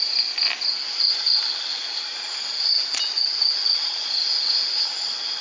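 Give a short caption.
Insects chirring steadily in one high-pitched band, pulsing slightly, over a faint background hiss.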